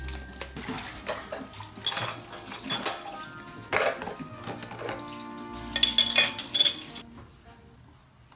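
Dishes, plastic cups and a steel bowl clattering and clinking in a stainless-steel sink while being rinsed under a running tap, with sharp knocks every second or so, some ringing briefly. It dies down near the end.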